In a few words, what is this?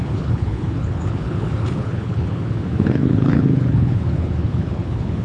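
traffic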